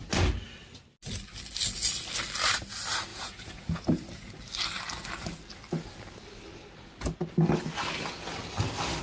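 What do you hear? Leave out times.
Fresh pork being cut and handled on a wooden board: knife strokes through fat and skin, wet tearing as hands pull at the meat on the ribs, and irregular handling noises.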